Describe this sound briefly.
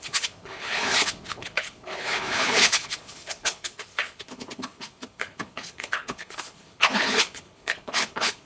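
A plastic spreader scraping fibreglass body filler across a car's wheel arch.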